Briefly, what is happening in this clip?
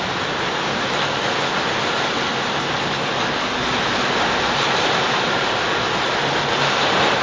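Steady hiss of heavy rain on a moving car and its tyres on the wet road, heard from inside the car.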